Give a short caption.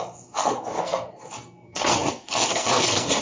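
Hands being washed with water: irregular splashing and rubbing in several short spells.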